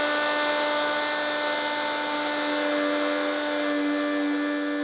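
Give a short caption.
Plunge router with a dust extractor running through its hose, starting up and cutting a stopped groove in a hardwood panel.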